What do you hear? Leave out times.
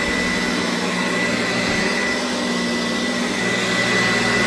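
Old Eureka upright vacuum cleaner running steadily over carpet: a constant motor hum with a thin high whine on top.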